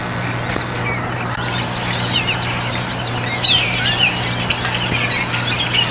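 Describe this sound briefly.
A flock of songbirds perched in bare trees, many calling at once.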